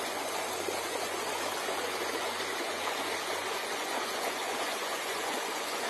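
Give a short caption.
Shallow rocky stream flowing steadily, water rushing and splashing over stones.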